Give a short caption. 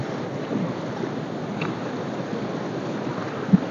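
Fast-flowing river rushing over stones, a steady hiss of moving water, with a few soft knocks and splashes of footsteps wading through the shallows.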